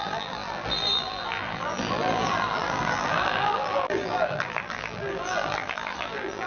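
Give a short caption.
Basketball game sounds in a large sports hall: the ball bouncing on the court, short sneaker squeaks a few times, and players and spectators shouting and talking throughout.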